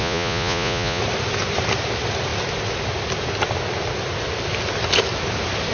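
A steady outdoor hiss, with a few faint clicks and rustles from a knife and gloved hands cutting meat from a deer carcass.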